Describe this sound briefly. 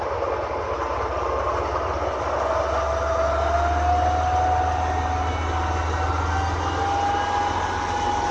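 ČD class 854 diesel railcar and its train accelerating away.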